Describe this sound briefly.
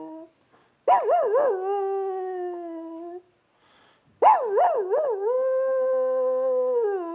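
A man imitating with his mouth a sad, lonely dog howling far off.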